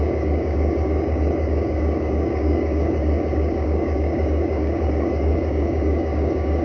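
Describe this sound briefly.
Siemens Desiro (VT642) diesel multiple unit idling: a steady diesel engine sound with a fast, even low throb that holds unchanged throughout.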